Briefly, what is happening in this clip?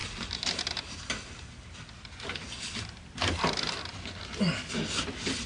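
A leather car-seat cover and its cushion being handled and worked into place: irregular rubbing and rustling with scattered small knocks and clicks.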